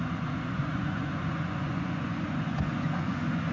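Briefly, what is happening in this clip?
Toyota 4x4 engine working at low revs as it crawls over rocks, its pitch rising and falling with the throttle.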